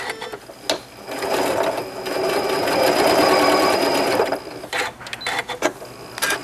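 Sewing machine stitching a short basting seam of about two inches, running at an even, rapid needle rhythm for about three seconds before stopping. A few sharp clicks come before it starts and after it stops.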